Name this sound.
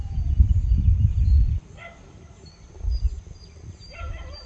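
animal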